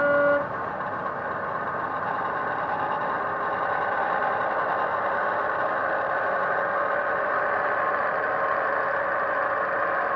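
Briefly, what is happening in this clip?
Sound decoder of a Dapol OO gauge Class 121 model railcar playing through the model's small speaker.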